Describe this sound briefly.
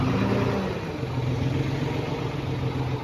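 Heavy diesel engine of a bulldozer or dump truck running steadily, its pitch dipping and rising several times as the revs change.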